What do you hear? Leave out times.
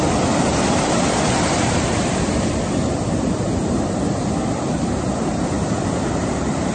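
Ocean surf breaking and washing up the beach: a steady rumbling rush with louder swells a few times as waves break.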